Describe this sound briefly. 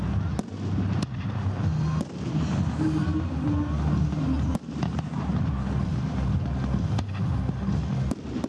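Aerial fireworks display: about ten sharp bangs of shells bursting at irregular intervals over a steady low rumble.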